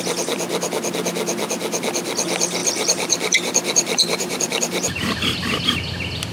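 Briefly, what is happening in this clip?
Bow drill making fire: an eastern red cedar spindle, driven by a bow with a deer-hide string, rasps and squeaks as it spins in a cedar hearth board to raise an ember. A few spaced strokes come first.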